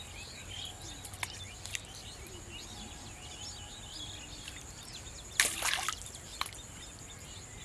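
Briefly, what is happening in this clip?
Outdoor ambience of many small birds chirping over a steady high insect buzz. A few sharp, short sounds stand out.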